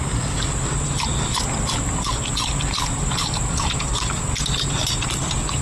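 Scattered soft clicks and crunches of people eating with their hands, at irregular intervals, over a steady high-pitched insect trill.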